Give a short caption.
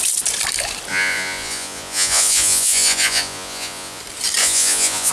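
Snow and slushy ice at a covered ice-fishing hole being scraped and crunched by hand and with a wire, in irregular bursts with a few sharp clicks.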